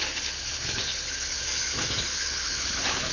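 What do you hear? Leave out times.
Mini excavator's diesel engine running steadily, with scattered metallic clinks and knocks from the lifting chains and bucket on a cracked concrete pile head.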